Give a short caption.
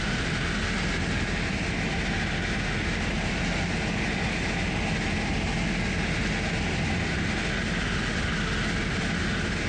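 Piper PA-28 single-engine light aircraft in flight, heard from inside the cabin: the piston engine and propeller give a loud, steady drone with an even rush of air over it.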